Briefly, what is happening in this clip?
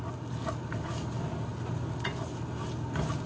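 Spice paste sizzling in hot oil in a nonstick wok, stirred with a wooden spatula that scrapes and taps against the pan.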